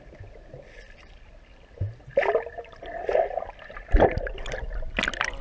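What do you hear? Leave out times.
Muffled underwater water noise picked up through a waterproof camera housing: gurgling and bubbling.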